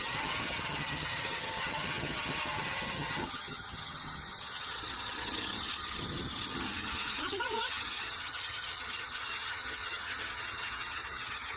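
Electric angle grinder with a sanding disc running against bamboo, its whine wavering in pitch as the piece is pressed on. About three seconds in it gives way to an electric drill boring into a wooden block with a Forstner-type bit, a higher, hissier cutting sound.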